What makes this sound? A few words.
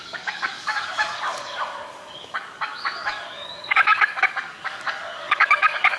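turkey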